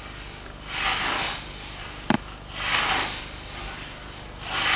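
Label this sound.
scythe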